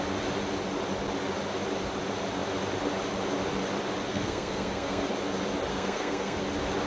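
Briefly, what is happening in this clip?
MC-130J Commando II turboprop engines running steadily, heard from the cargo hold: a continuous drone with several steady tones over a rushing hiss.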